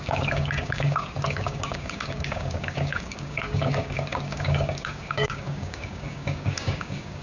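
Wire balloon whisk beating egg yolk mixture in a glass bowl: the wires clink and tick against the glass with a wet swishing, in quick irregular strokes that thin out over the last couple of seconds.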